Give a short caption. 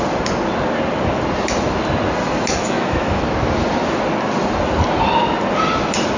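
Metal spoons clinking against a plate while shredding tender cooked lamb, with three sharp clicks standing out, over a steady background hiss.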